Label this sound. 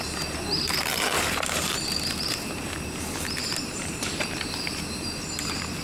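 bird chirp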